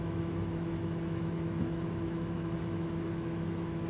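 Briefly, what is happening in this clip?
Steady low machine hum over a faint hiss, as from a small motor running in the room.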